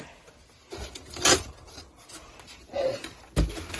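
Cardboard shipping box being handled and moved about on a desk: a few separate knocks and scrapes, the loudest near the end.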